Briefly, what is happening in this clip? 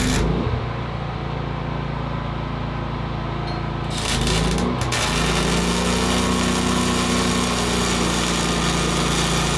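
Predator 9500 inverter generator running steadily.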